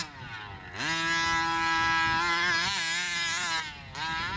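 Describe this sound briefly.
The small two-stroke gasoline engine of a 1/5-scale HPI Baja 5B RC buggy, revving up and down over and over as it is driven hard around a dirt track.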